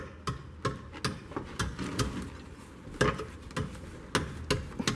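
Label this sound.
hammer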